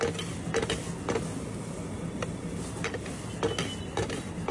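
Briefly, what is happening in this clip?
Sliced onion, tomato and green chilli sizzling in a hot pan while a metal spatula stirs and tosses them, clanking against the pan.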